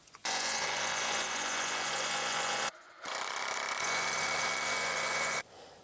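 Power drill running in two bursts of about two and a half seconds each, with a short pause between them; in the second it speeds up partway in, then holds steady.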